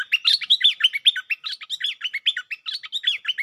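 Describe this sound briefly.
Caged bulbul decoy bird singing: long runs of rapid, chattering chirps broken by short pauses, with a few brief phrases between the longer runs.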